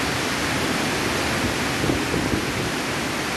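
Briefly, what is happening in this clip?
Whitewater of a fast mountain river rushing and splashing over boulders: a steady, loud rush of water.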